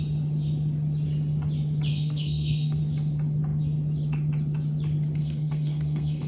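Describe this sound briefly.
Small birds chirping.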